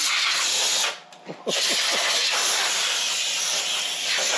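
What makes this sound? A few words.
air blow gun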